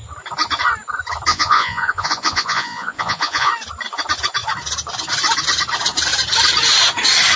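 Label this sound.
waterhen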